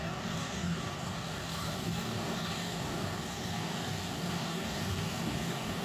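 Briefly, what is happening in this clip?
New Holland CR9.90 combine harvester running under load while harvesting wheat, a steady dense machine noise of engine and threshing.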